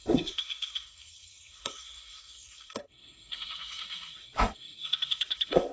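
Swamp frogs calling: short rattling trains of rapid clicks, repeated every second or two, over a faint steady high hiss. A few sharp clicks and dull thumps come between the calls.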